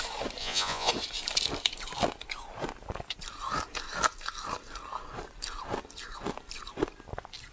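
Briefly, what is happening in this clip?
Close-miked crunching and chewing of big mouthfuls of crushed ice, a dense, continuous run of sharp crunches, with a metal spoon scraping and scooping ice in a glass bowl between bites.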